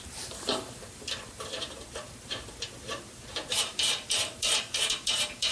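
Ratcheting wrench clicking faintly as the self-locking nuts on a license-plate bracket are tightened. A single click comes early, then a quick run of clicks, several a second, in the last two seconds.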